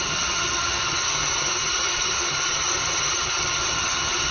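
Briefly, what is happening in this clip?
Electric motors and tandem rotors of a Syma S022 Chinook RC helicopter in flight, heard from the recorder it carries: a steady high whine over gusty wind rumble on the microphone.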